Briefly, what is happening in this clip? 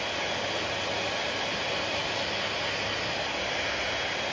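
Handheld hair dryer blowing steadily on long wet hair.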